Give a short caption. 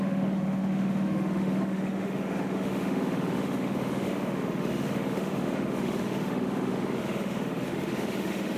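The motor of a small wooden fishing boat running steadily at an even pitch as the boat travels across the water.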